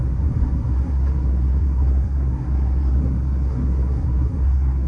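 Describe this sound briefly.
Cabin noise of a De Havilland Canada Dash 8 Q400 rolling along the runway after landing: a steady low drone from its Pratt & Whitney Canada PW150A turboprop engines and propellers, turning at low power.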